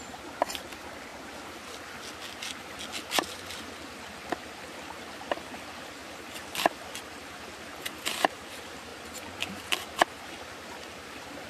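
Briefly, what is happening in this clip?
Steady rush of flowing water, with scattered, irregular sharp clicks and taps of a knife working an onion and striking a wooden chopping board.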